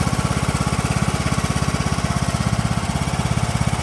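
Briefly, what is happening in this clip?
John Deere LA125 riding lawn mower's engine running steadily while the mower stands still.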